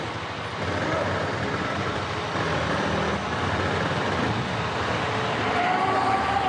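Semi-truck being heaved up and tipped onto its side: a steady rumbling noise, with a few faint held tones coming in near the end.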